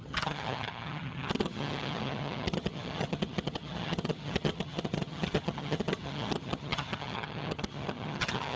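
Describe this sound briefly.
Daytime aerial fireworks.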